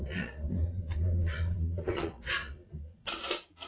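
Footsteps and movement across a stage floor, then a few sharp clicks and rattles near the end as a telephone receiver is picked up.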